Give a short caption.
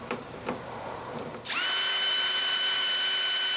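Cordless drill drilling a pilot hole for a screw: a few light handling clicks.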